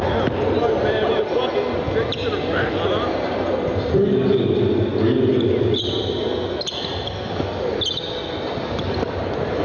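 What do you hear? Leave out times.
A basketball bouncing and dribbling on a hardwood court, with the voices of onlookers chattering, in a large gym hall.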